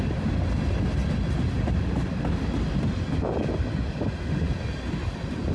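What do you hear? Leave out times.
Freight cars of a long mixed freight train rolling past: lumber flatcars, covered hoppers and tank cars. Their wheels give a steady rumble and clickety-clack over the rail joints, broken by a few brief sharper flashes of wheel noise.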